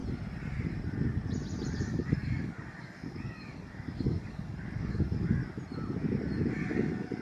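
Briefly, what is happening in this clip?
Crows cawing again and again, over a steady low rumble.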